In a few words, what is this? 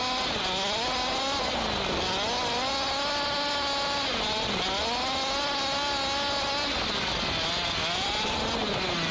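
RC car engine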